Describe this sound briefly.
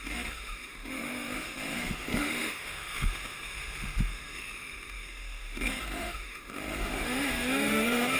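Enduro motorcycle engine revving up and falling back again and again as the rider accelerates and shifts, over a steady rushing noise, with a few short knocks.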